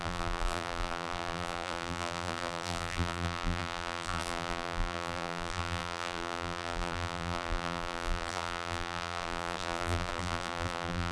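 Tarot deck being shuffled and handled by hand: soft rustling of cards with a few light clicks scattered through.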